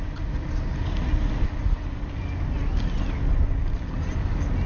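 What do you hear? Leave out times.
Steady low rumble of wind on a bicycle-mounted camera's microphone while riding.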